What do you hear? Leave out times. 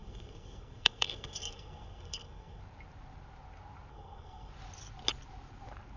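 Scattered light clicks and clinks, about nine short ones spread across the pause, over a faint steady room hum.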